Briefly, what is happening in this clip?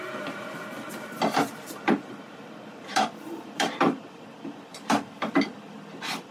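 A combination jointer-planer runs steadily.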